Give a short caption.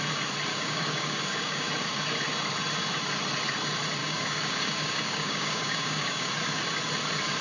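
4.3-litre MerCruiser MPI V6 marine engine idling steadily at closed throttle.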